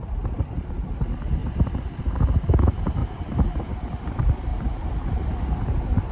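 Wind buffeting the microphone: a low rumble that surges and drops in irregular gusts.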